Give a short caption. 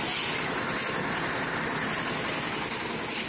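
Concrete mixer's engine running steadily, with a few brief knocks over the top.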